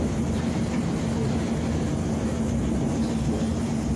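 Vintage BMT AB Standard subway car running at a station: a steady low rumble with a constant hum.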